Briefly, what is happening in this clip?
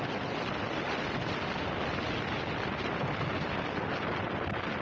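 Steady rush of wind buffeting the microphone of a rider moving at speed.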